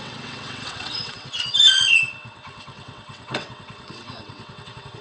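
A loud squawking cry lasting under a second, about one and a half seconds in, over the steady low putter of an engine running. A single sharp click comes a little past halfway.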